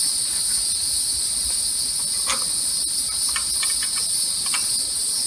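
Steady high-pitched insect chorus. A few faint clicks around the middle come from bare copper ground wire being handled at a plastic electrical box.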